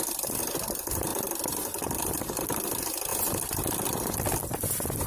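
Mountain bike riding over a rough dirt trail, heard from a handlebar-mounted phone: the bike rattles and clatters in rapid clicks over a constant low noise.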